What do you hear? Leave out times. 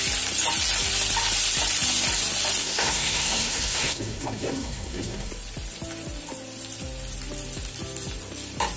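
Sliced onions and curry leaves sizzling in hot oil in a nonstick kadai while a spatula stirs them.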